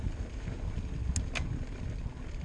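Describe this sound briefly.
Mountain bike riding over grass: knobby tyres rumbling on the turf, with scattered clicks and rattles from the bike, under wind buffeting the microphone.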